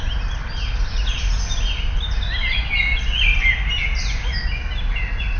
Königsheide, Berlin - forest ambience at the pond
8:00 bells, frog, crows and others